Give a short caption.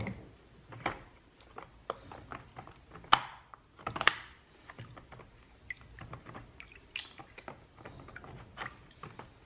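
Black plastic toy-car wheels being washed by hand in plastic tubs of water: scattered clicks and knocks of plastic on plastic.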